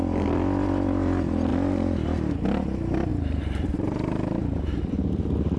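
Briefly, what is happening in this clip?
Yamaha Raptor 700R sport quad's single-cylinder engine running under load as it is ridden over sand, revs rising and falling through the gears, with short knocks and rattles from the chassis over bumps.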